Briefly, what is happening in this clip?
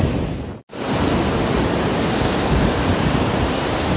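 Wind buffeting the microphone over the steady wash of ocean surf on a beach.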